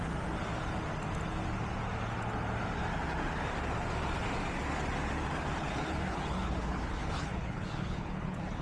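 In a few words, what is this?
car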